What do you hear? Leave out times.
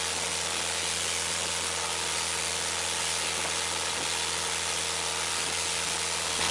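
A boat's engine running steadily at speed, with water rushing and spraying along the hull.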